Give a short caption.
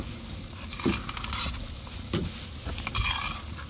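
A spoon scraping and knocking against a cooking pan as curry is dished up: a few separate knocks.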